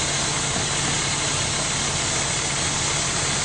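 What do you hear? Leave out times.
Fire engine's engine running steadily, with a few brief sharp knocks of equipment being handled on the truck.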